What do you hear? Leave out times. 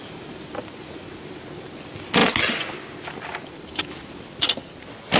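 Axiom slingshot with TheraBand flat bands being shot at a box target.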